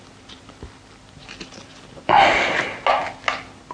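Hand trigger sprayer spraying wheel cleaner: one short hiss of spray about two seconds in, followed by two sharp clicks.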